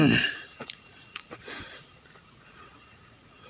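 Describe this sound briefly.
Insects trilling: a steady, high-pitched, rapidly pulsing chirr, cricket-like, that runs under everything.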